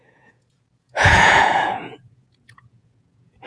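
A man's sigh into a close microphone: one breathy exhale of about a second, starting a little over half a second in and trailing off.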